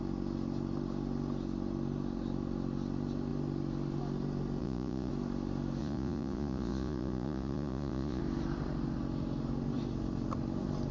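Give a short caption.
Honda CBR600RR's inline-four engine with an aftermarket Toce exhaust, running steadily at low revs as the bike is ridden slowly.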